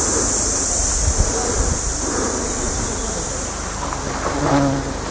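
Cicadas buzzing in a steady, high-pitched chorus.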